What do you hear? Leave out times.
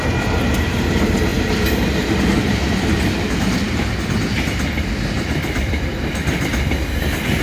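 A freight train passing close by on a slow shunt move.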